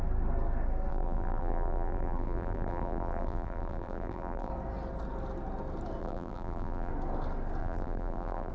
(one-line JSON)
{"title": "Teams, Gateshead, UK - Opposite Dunston Staithes", "date": "2016-08-14 18:00:00", "description": "Stood on riverside in front of Dunston Staithes. Children passing on bikes behind. Adults with push chairs. Birds over river. Train and cars in distance. Air Ambulance, helicopter flys overhead. Sound of water going into river. You can also hear our dog and my partner lighting a cigarette. Recorded on Sony PCM-M10.", "latitude": "54.96", "longitude": "-1.63", "altitude": "5", "timezone": "Europe/London"}